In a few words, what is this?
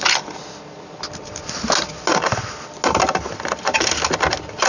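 heat gun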